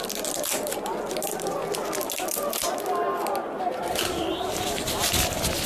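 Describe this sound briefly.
Paper wrapper and backing of an adhesive bandage being torn and peeled by gloved hands.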